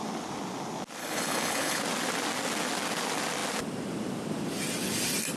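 Steady rush of river water, then, past the middle, a single sharp snap followed a moment later by a smaller click: a hunting slingshot rifle's rubber bands being released in a shot.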